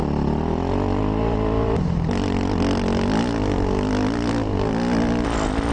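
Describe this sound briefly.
Motocross dirt bike engine revving while riding a dirt track, its pitch rising and falling again and again as the throttle opens and closes, heard close up from on board the bike.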